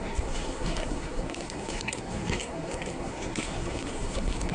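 A cat licking its paw and fur up close while grooming: a fast, irregular run of small wet clicks and smacks from its tongue and mouth.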